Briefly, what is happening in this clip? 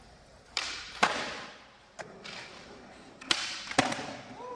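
Skateboards doing flatground tricks on a concrete floor: a string of sharp pops and clacks as boards are snapped off the tail and land, about nine hits, often in quick pairs, each echoing in a large hard-walled room.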